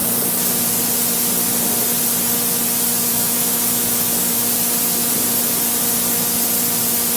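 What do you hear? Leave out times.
Steady hiss with a low, even electrical hum: the background noise of the recording itself.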